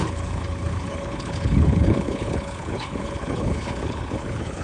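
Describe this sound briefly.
Swaraj 963 FE tractor's three-cylinder diesel engine running steadily under load as it pulls a bed planter through the soil.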